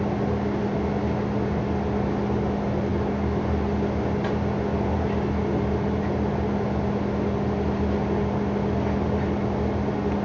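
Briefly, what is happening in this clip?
Over-stove range hood fan running with a steady hum, and a few faint clicks through it.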